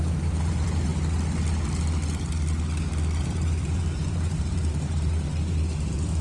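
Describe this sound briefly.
Radial piston engines of propeller warbird trainers taxiing past one after another at low power, a loud steady engine drone with propeller chop.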